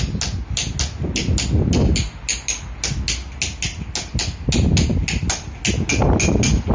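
Hammer tapping a carving chisel, a fast, even series of sharp metallic strikes about four to five a second, getting louder toward the end.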